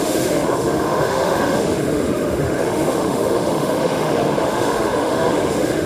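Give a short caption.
Handheld butane torch blowing its flame onto charcoal briquettes with a steady roar.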